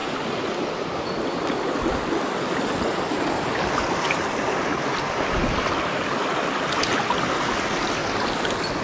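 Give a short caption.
Shallow, rocky stream rushing over stones.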